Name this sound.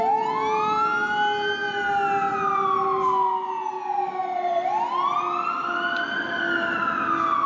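siren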